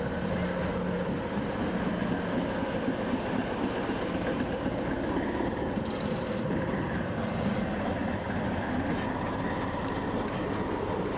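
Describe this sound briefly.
Short train of two Network Rail GLV vans and a Class 73 locomotive passing close by with a steady rumble and clatter.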